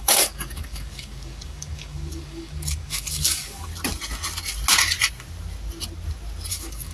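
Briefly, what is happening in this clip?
Paper and card being handled on a craft mat.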